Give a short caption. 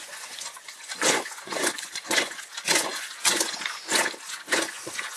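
Water pouring and splashing.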